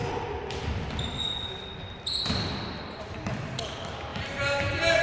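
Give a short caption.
Indoor five-a-side football being played in an echoing sports hall. Players shout and call to each other, and the ball is kicked and bounces with sharp thuds off the hard court.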